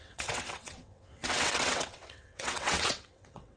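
Plastic bubble mailer crinkling and rustling as it is handled, in about four short bursts, the last the loudest.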